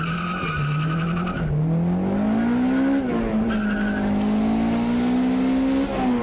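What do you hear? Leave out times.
Turbocharged B18B four-cylinder of a Honda Integra accelerating hard, heard from inside the cabin.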